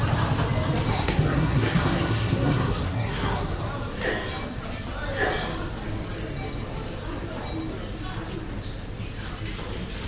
erkrath, einkaufszentrum, city center
lüftungsdröhnen, stimmen, schritte, durchsagen, morgens
project: social ambiences/ listen to the people - in & outdoor nearfield recordings